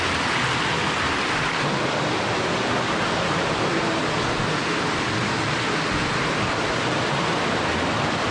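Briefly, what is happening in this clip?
Rushing water of a stream: a loud, steady rush that holds even with no let-up.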